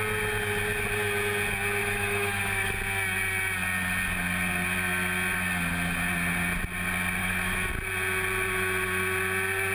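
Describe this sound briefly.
1988 Honda CBR400RR's inline-four engine at high revs under race load, heard on board over wind rush.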